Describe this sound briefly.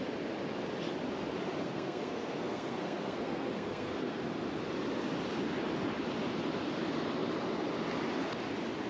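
Ocean surf breaking and washing up the beach: a steady, even rush of noise.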